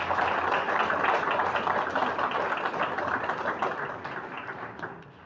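Audience applauding, with many hands clapping at once; the applause fades away near the end.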